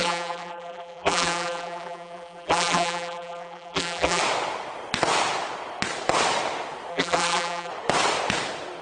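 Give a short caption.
Assassin series 'Crane' consumer firework cake firing a long volley of aerial shots.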